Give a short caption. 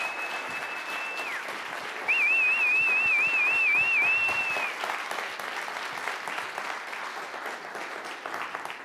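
Audience applauding, with loud whistles from the crowd over it: two held whistles.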